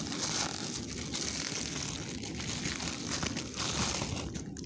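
Plastic packaging crinkling and rustling as a courier mailer bag is handled and opened by hand, a dense crackle that thins out about four and a half seconds in.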